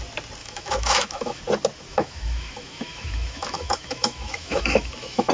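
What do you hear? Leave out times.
A large knife chopping and prying at oyster shells on a wooden cutting board.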